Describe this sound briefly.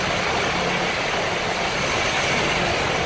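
Steady engine and road noise of a city bus, heard inside its cabin, with a low hum running under it.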